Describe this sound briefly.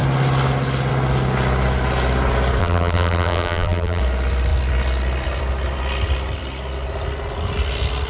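Single-engine propeller plane flying low overhead.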